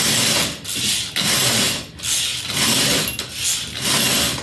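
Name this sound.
shade clutch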